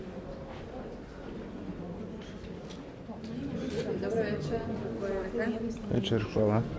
Rijeka, Croatia, Night Of Museums - Sveučilišna knjižnica Glagoljica u glazbi
Nights Of Museums 2017